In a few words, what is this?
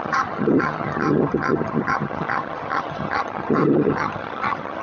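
goose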